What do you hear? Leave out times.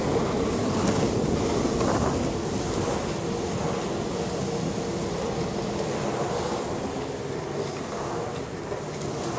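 Longboard wheels rolling fast on a concrete parking-garage ramp: a steady rolling rumble with a faint hum, mixed with wind buffeting the phone's microphone.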